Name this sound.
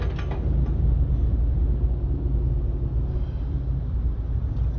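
metal clanking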